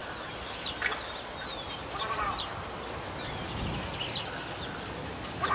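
Cinnamon bittern calling: a few short, harsh nasal calls about half a second in, around two seconds in and again near the end. Thin, high chirps from small birds run behind them.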